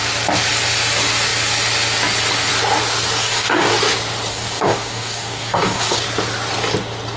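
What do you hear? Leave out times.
Marinated chicken pieces sizzling in a hot aluminium pot as a wooden spatula stirs them.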